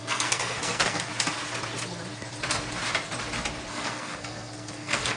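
Rustling and clattering of objects being handled, with many small clicks, loudest in the first half and again near the end, over a steady low hum.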